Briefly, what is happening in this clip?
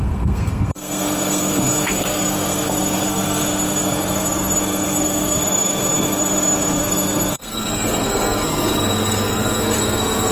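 A steady machine hum with a thin high whine.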